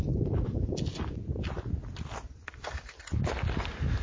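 Footsteps on a dry dirt and gravel hiking trail: a run of irregular short scuffs and crunches as someone walks along it.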